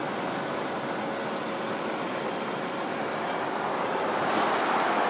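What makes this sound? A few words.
ambient noise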